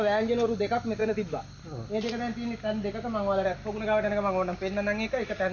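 A man talking continuously in an explanatory tone; only speech is heard.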